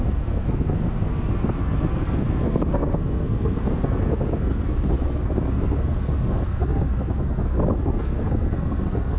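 Steady wind rumble on the microphone over the road and engine noise of a vehicle driving along a paved road.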